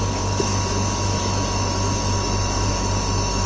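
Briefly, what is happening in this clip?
Steady low electrical hum with a thin high whine held on one note, unchanging throughout.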